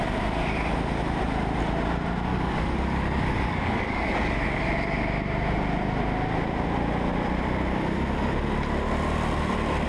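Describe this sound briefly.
Rental go-kart engine running at race pace, heard from on board, its pitch rising and falling slowly as the throttle is opened and eased through the laps.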